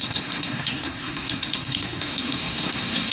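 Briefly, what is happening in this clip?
Tap water pouring into a small glass aquarium, steady splashing and bubbling with many small pops, as the two overflow tubes drain into the sink below.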